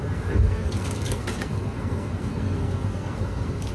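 Cooking at a stove: a steady low hum with a few faint clinks, then a loud sharp clatter of cookware near the end.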